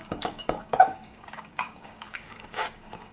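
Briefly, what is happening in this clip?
Close-miked eating of buttery rotisserie chicken: chewing and wet mouth sounds, with scattered clicks of a metal fork against a glass sauce bowl and plate.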